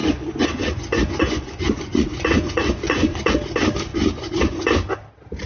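Young zucchini grated by hand on the large holes of a metal box grater: quick rhythmic rasping strokes, about three a second, with a short pause near the end.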